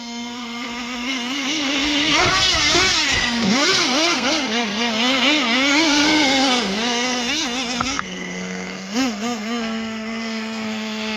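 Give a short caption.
Traxxas Nitro Slash's small two-stroke nitro engine revving up and down over and over as the truck drives, the pitch swooping with each burst of throttle and settling to a steady tone in between.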